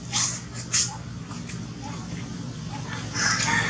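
A rooster crowing, starting about three seconds in, preceded by two short sharp noises near the start, over a low steady hum.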